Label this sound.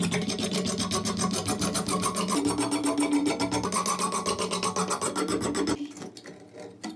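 scraper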